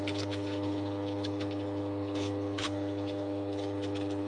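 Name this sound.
arc welder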